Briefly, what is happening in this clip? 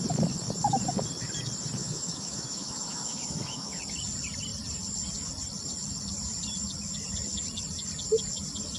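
Lesser coucal singing.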